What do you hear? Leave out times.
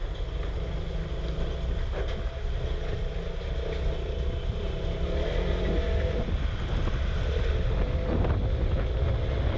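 Motorcycle on the move, heard through a microphone covered for waterproofing: a heavy, muffled low rumble over the engine's drone.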